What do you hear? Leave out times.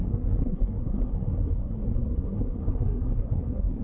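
Steady road noise of a car cruising at highway speed, heard from inside the cabin: a constant low rumble of tyres and engine.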